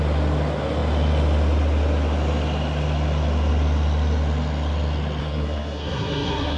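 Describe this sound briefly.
A passenger train of LHB coaches rolling past at low speed as it leaves the station: steady low rumble with wheel and rail noise.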